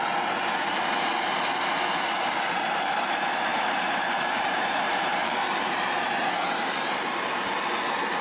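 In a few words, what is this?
gas torch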